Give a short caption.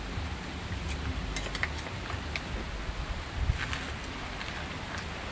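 Wind buffeting the microphone, heard as a steady low rumble.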